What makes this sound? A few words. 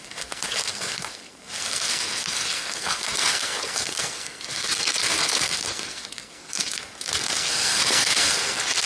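brush rustling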